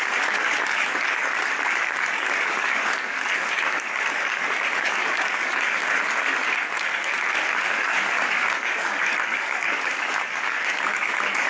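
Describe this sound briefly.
A large theatre audience applauding: many hands clapping in a dense, steady wash with no breaks.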